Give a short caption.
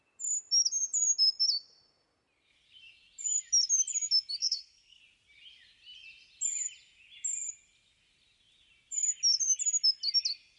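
Brown creeper singing.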